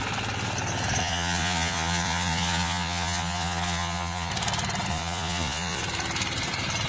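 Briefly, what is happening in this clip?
Engine of a boat-type paddy tractor running steadily under load as it works through a flooded rice field.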